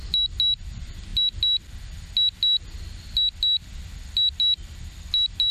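Strong wind buffeting the microphone with a heavy, uneven low rumble, over a DJI Mavic Pro remote controller sounding a high double beep about once a second: its warning while the drone is on an automatic low-battery return-to-home.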